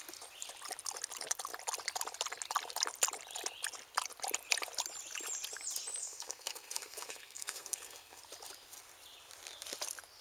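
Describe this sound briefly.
Beagle puppy lapping water from a small stream in several bouts of quick wet laps, over the faint trickle of the stream.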